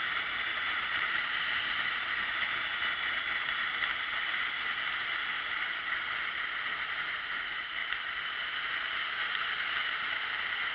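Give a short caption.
Steady rushing wind noise on the microphone of a camera mounted on a moving motorcycle, with the engine hardly standing out.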